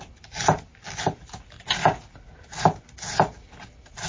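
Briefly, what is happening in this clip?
Chef's knife chopping green bell pepper on a wooden cutting board. A few scattered knocks come first.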